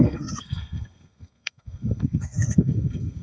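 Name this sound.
goat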